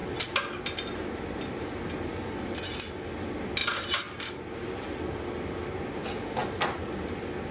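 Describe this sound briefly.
Steel bar clamps clinking and clanking as they are slid and tightened on a steel bar and blade.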